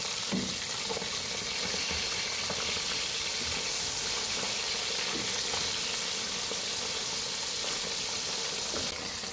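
Pabda fish frying in hot oil in a wok, a steady loud sizzle, with a few light taps of a wooden spatula turning the fish.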